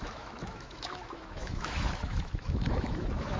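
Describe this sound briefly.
Kayak paddle blades splashing and river water lapping against an inflatable kayak during paddling.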